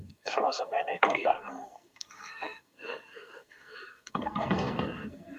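Low whispering by a man, too soft for the words to be made out, with a slightly louder whispered stretch near the end.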